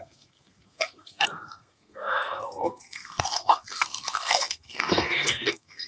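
Close-miked eating sounds: a person biting and chewing food in irregular mouthfuls, with a quieter pause about half a second in.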